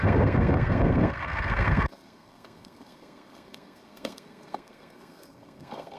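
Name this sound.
truck exhaust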